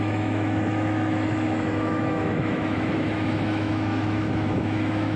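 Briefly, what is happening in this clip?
Heavy diesel construction machinery running steadily: a tracked piling rig drilling a continuous flight auger pile, with a backhoe loader working beside it. A loud, even low drone with a few higher whines that waver in pitch.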